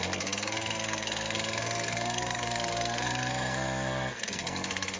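Messer JH-70 petrol pile driver, its two-stroke engine revving up and hammering a 40×40 mm steel profile pipe through the small 55 mm driving cap in a fast, steady rattle of blows. About four and a half seconds in, the throttle is eased and the engine drops back to a lower idling note.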